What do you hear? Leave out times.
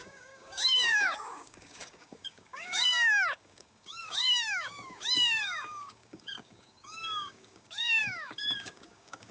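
Kittens meowing over and over.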